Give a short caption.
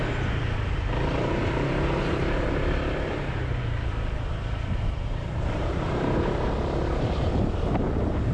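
Honda PCX 150 scooter's single-cylinder engine running at a steady road speed, under heavy wind and road noise.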